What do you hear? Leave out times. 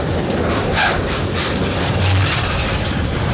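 Freight train's container flat wagons rolling past close by at speed: a steady loud rumble of wheels on rail with clickety-clack over the rail joints.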